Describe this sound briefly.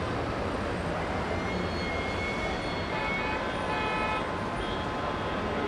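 Heavy city traffic below: a steady rumble of engines and tyres.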